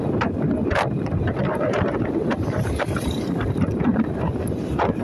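Wind buffeting the microphone on a moving motorcycle, with irregular gusts over a constant low rumble of engine and road noise.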